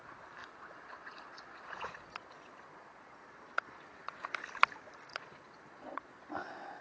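Hands splashing and swishing in shallow river water as a brown trout is released, with a cluster of sharp splashes about three and a half to five and a half seconds in, over the steady run of the stream.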